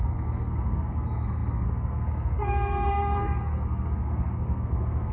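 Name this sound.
train horn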